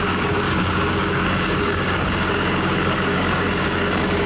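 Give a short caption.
Farm tractor engine running at a steady throttle while raking hay, heard from the driver's seat.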